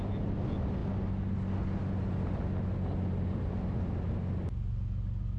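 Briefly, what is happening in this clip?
Car engine running on the road with tyre and wind noise.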